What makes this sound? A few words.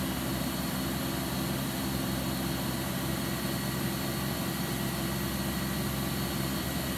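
blender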